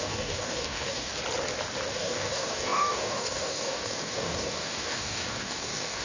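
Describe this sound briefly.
Heavy rain falling steadily, an even dense hiss.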